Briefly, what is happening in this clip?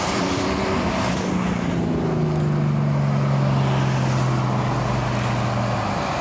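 Motorway traffic noise from a convoy of heavy trucks and cars passing below, a steady rush of engines and tyres.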